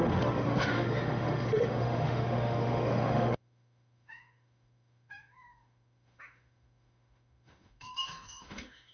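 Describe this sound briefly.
Loud steady rushing noise with a low hum that cuts off suddenly.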